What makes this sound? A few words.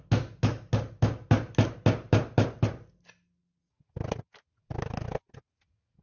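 hand tools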